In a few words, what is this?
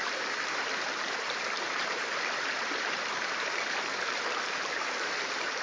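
river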